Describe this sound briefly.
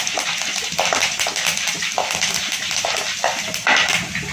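Lentils and mustard seeds frying in hot oil in a kadai while a wooden spatula stirs them, giving irregular light crackles, clicks and scrapes.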